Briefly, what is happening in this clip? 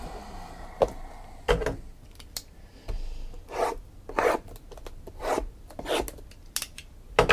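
Sealed 2016 Panini Gala football card boxes and packs being handled: a string of cardboard knocks and taps on the table.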